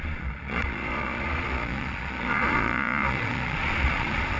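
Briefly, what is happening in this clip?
Motocross dirt bike engine revving up and falling back again and again as the bike accelerates along a rough dirt track, heard from the rider's helmet, with wind rushing over the microphone and knocks from the bumps.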